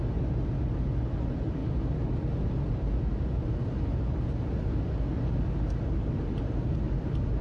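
Steady cabin noise of a Fiat Palio cruising on the highway: a low rumble of tyres and engine, with a brief low thump near the end.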